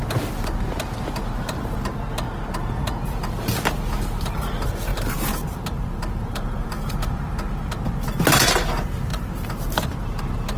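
Steady low hum inside the cab of an SUV with faint scattered ticks, and one loud sharp knock about eight and a half seconds in, as of a fitting inside the cab being knocked or snapped shut.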